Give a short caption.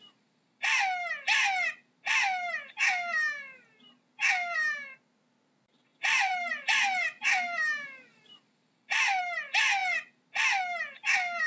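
Jackal calling: a run of short, high yelps, each falling in pitch, given in quick groups of two to four with brief pauses between.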